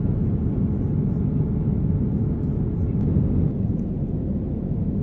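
Airliner cabin noise in flight: the steady, low-pitched noise of the jet engines and the air rushing past the fuselage.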